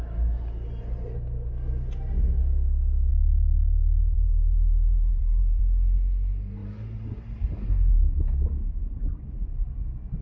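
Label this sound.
car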